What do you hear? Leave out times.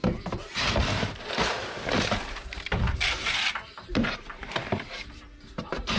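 A red plastic feed scoop digging again and again into a tub of pelleted feed and cracked corn. The pellets and grain rattle and pour against the plastic, in a run of scraping, crunching scoops.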